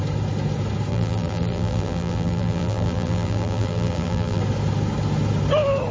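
Combine harvester running steadily while cutting a standing cereal crop: a constant low engine drone with the hum of the working machinery.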